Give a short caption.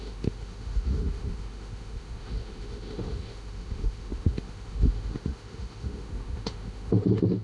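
Spice containers being handled and shaken over a frying pan of sausage and onion: scattered clicks and knocks.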